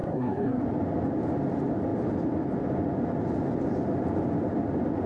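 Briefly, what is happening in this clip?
Steady cabin noise inside an Airbus A320-232 airliner on approach: the even hum of its engines and the air rushing past the fuselage, with a few faint ticks.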